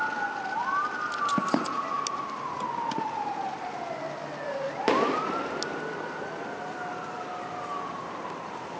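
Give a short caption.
Several fire truck sirens wail at once, out of step with each other.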